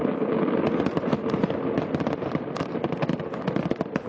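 Fireworks at the close of a display: a dense rumble of bursts that gives way, about a second in, to a rapid, irregular run of sharp crackling pops.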